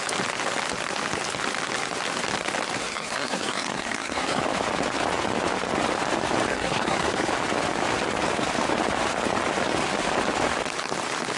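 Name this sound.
rain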